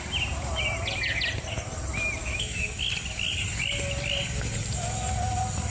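Small birds chirping: short arched calls repeated a few times a second, over a faint steady high-pitched insect drone and a low rumble.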